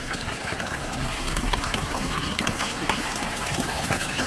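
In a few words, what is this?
running water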